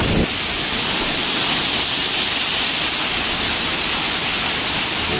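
Wind buffeting the microphone as a low rumble that drops away about half a second in, under a steady, even hiss.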